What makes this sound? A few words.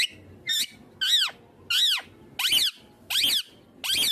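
parakeet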